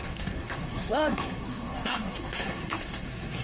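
Badminton rackets hitting a shuttlecock in a fast rally: a series of sharp cracks spaced a fraction of a second to a second apart, with a player's short shout about half a second in.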